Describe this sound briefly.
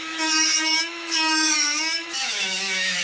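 High-speed cut-off wheel whining as it cuts through the rusted steel lower quarter panel of a Chevy Camaro.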